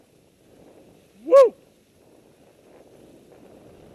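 A skier's short, loud whoop about one and a half seconds in, rising then falling in pitch, over the faint swish of skis through snow.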